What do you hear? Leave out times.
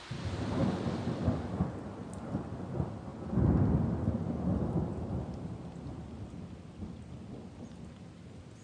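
Thunderstorm: rain hissing.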